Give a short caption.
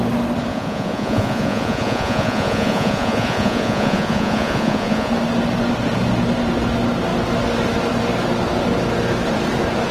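Jet boat under way at speed: the engine and water jet run at a steady, loud drone, with water rushing along the hull.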